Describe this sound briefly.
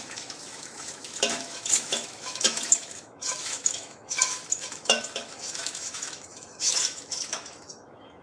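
Boiled crawfish and corn cooking water being poured from a big pot into a stainless steel colander in a sink.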